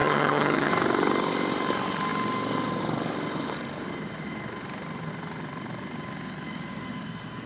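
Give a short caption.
Dauphin II twin-turbine helicopter moving away after lifting off.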